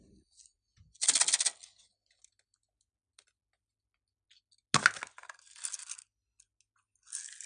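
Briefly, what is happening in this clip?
Small plastic containers of glitter being handled and emptied: sharp plastic clicks and rattles, and short sprinkling hisses as the glitter is poured out, in several separate bursts with quiet between them.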